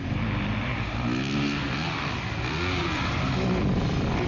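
Motor vehicles running at speed over desert ground: the camera car and the heavy truck. Their engine note rises and falls a couple of times over a steady rush of tyre and wind noise.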